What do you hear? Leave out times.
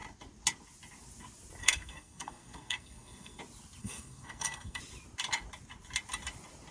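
Light metallic clicks and ticks at irregular intervals as a nylon lock nut and flat washer are fiddled onto a square-head bolt by hand, the nut reluctant to catch its thread.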